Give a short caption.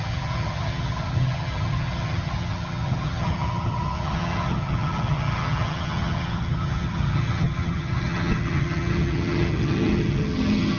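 Same Iron 150 tractor engine running steadily under load while its Krone EasyCut 3201 CV disc mower-conditioner cuts grass.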